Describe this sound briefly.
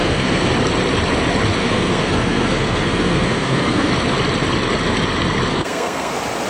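Shallow river water rushing over rocks in small rapids, a steady rushing noise.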